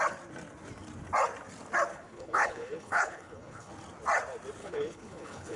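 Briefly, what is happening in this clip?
Protection dog barking at a helper hidden in the blind during the bark-and-hold exercise.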